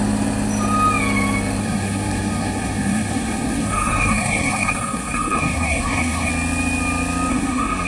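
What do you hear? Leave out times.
Caterpillar D6R XL bulldozer's diesel engine running as the machine works the slope.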